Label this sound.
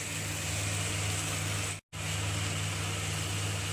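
hum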